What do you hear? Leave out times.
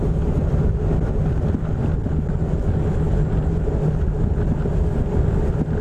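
Small boat's motor running at speed across open water, a steady loud drone mixed with wind and water noise.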